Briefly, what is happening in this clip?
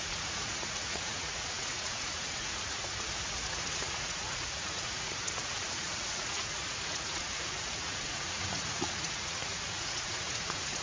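Steady, even hiss with scattered faint ticks.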